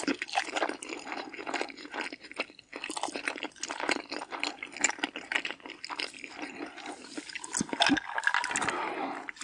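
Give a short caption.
Close-miked binaural eating sounds: chewing pesto pasta, with wet, sticky mouth sounds and a steady stream of small clicks throughout.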